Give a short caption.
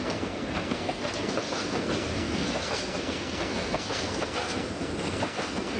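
Container flat wagons of a freight train rolling past close by, their wheels clattering over the rail joints in a steady clickety-clack.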